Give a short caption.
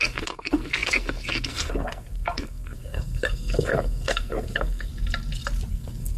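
Close-miked chewing of a mouthful of food.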